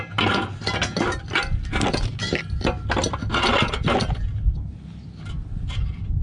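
Handling clatter of a portable camp stove and a small green propane cylinder being fitted to it: a quick run of sharp clicks, knocks and metallic clinks for about four seconds, then only faint handling.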